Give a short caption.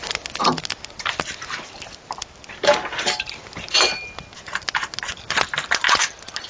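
Metal camp cookware being handled on a small brass Svea stove: the kettle and pot lids clink, knock and rattle in an irregular run of light metallic taps.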